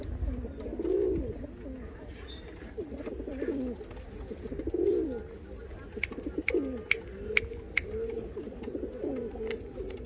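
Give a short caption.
Domestic pigeons cooing, one low coo after another.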